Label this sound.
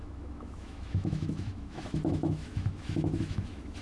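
puppy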